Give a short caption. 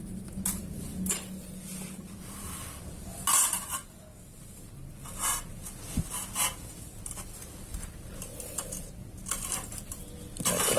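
Steel ruler and steel try square clinking, tapping and sliding on a thin steel plate as it is measured and marked. Scattered sharp clicks.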